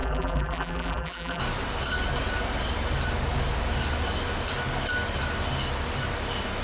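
A few light clinks of tableware, such as a cup or spoon knocking on a mug or dish, each ringing briefly with a high tone, spaced irregularly over a steady low hum.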